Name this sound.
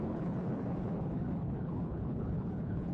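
police siren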